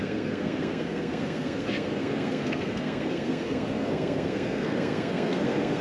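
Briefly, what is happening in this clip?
Small sea waves washing steadily over a rocky shoreline, swelling and easing slightly.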